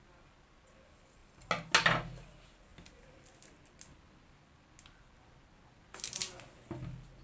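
Handling sounds of a plastic glue bottle on a tabletop: a few separate knocks and taps as it is picked up, squeezed and set down. Two louder knocks come about one and a half seconds in and near the end, with lighter clicks between.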